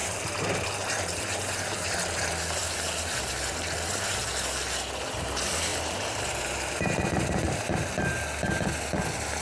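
Camel meat sizzling and bubbling in a pot as its cooking liquid boils down, stirred with a spatula. From about seven seconds in comes a quick run of knocks and scrapes of a utensil against the pan.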